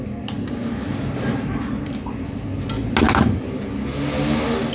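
Hand tools and wires being handled inside the open sheet-metal case of a voltage regulator: light clicks, then a short rattling clatter of metal about three seconds in.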